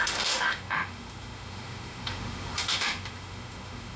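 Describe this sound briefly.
Metal hand tools clinking and rattling together as they are handled.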